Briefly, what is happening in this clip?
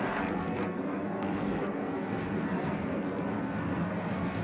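A formation of BAE Hawk jets flying over, with steady jet-engine noise throughout.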